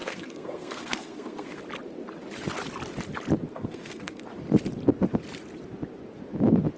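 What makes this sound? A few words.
footsteps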